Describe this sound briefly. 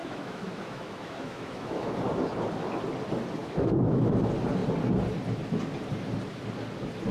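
Thunder rolling in waves.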